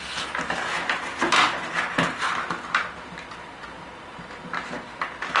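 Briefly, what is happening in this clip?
Origami paper being handled and folded by hand: soft rustles and crinkles with sharper creasing sounds.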